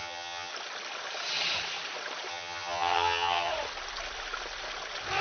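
A steady rushing noise like running water. Over it come two short calls that rise and fall in pitch, about two and a half seconds in and near the end. A brief hiss sounds at about a second and a half.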